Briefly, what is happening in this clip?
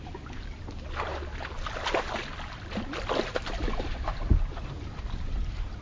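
An electric trolling motor hums steadily.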